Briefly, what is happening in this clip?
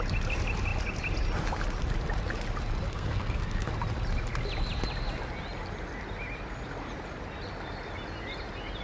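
Steady rush of running river water.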